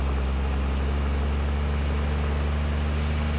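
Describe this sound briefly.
John Deere 3650 tractor's six-cylinder diesel engine running steadily under load while hauling about 21 tonnes of potatoes.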